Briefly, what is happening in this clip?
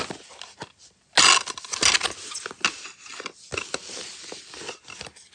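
Plastic DVD cases being handled: a series of sharp snaps and clicks as cases are opened and closed and discs are pressed on their hubs, with softer plastic rustling and scraping between them. The sounds come in separate bursts with short quiet gaps.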